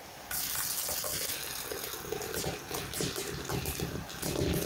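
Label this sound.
liquid pouring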